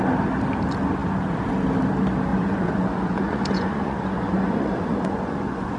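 A twin-turbine helicopter flying past overhead: a steady low rotor drone with an engine hum, holding an even level, with a couple of faint ticks.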